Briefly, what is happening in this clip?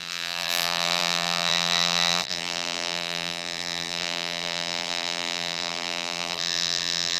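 Hot-air rework station blowing a steady rush of air onto a laptop motherboard to solder on a replacement chip.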